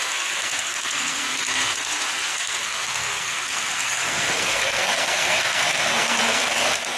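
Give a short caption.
Model trains (Seibu 30000 series) rolling along the layout track, a steady clattering rumble of small wheels on the rails with fine clicks.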